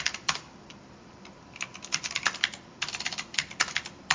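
Computer keyboard typing in three quick runs of keystrokes, with a pause of about a second after the first run.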